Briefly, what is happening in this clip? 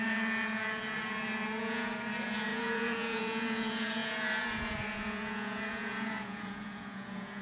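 Several tuned two-stroke racing scooter engines running hard around a track, their pitch gliding up and down as they accelerate and pass, overlapping one another over a steady low drone.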